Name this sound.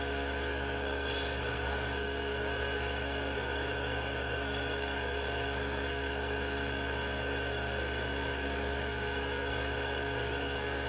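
centrifuge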